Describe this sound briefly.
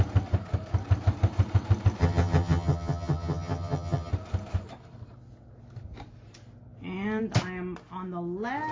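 Electric domestic sewing machine stitching at a steady pace.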